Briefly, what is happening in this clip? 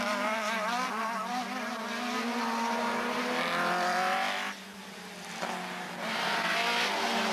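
Several racing saloon cars' engines revving hard, their pitch rising and falling as they accelerate, brake and shift through the gears on the circuit.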